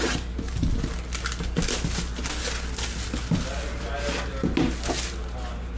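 Cardboard card box and its paper insert being handled: rustling and sliding with several short sharp taps and scrapes, over a low steady hum.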